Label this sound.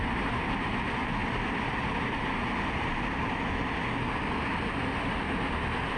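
ambient noise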